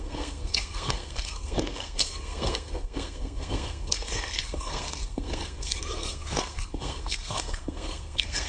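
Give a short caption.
Crushed matcha ice being bitten and chewed, a dense run of irregular crisp crunches and cracks.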